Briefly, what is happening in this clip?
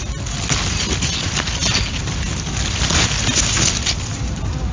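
Leaves and branches of fruit bushes rustling and crackling close to the microphone as berries are picked by hand, with several sharper snaps and rustles scattered through.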